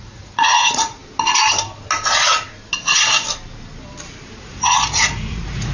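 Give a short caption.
Spoon scraping fried grated apple out of a karahi into a pan of thickened milk.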